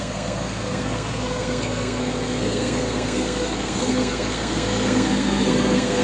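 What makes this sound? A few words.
excavator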